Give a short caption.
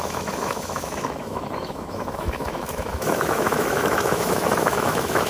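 Water boiling in a pot.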